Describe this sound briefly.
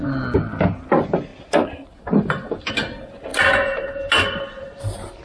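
Wire-mesh cage door and its metal latch rattling and clicking as gloved hands work it, a series of sharp knocks and clinks.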